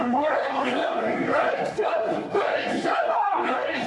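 A small crowd of wrestling spectators shouting, many voices overlapping at once.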